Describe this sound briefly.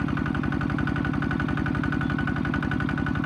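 Single-cylinder diesel engine of a two-wheel walking tractor running steadily with a fast, even beat while the tractor is stuck in deep mud with a loaded trailer.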